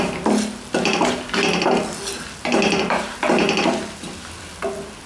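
Wooden spatula stirring and scraping whole spices around a kadai of hot melted butter, in repeated strokes that stop about four seconds in, with the butter bubbling underneath.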